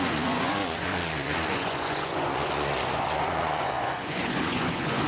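Four-stroke motocross bike engines racing, the pitch rising and falling quickly as the riders work the throttle.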